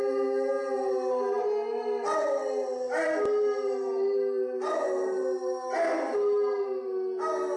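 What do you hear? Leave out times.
Basset hounds howling together: long, overlapping howls that slide down in pitch, over one steady note held almost throughout.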